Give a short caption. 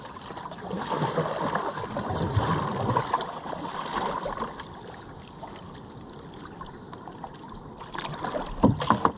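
A wooden paddle pulling through the water beside a small outrigger canoe.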